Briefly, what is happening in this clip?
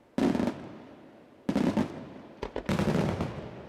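Aerial fireworks shells bursting in quick clusters.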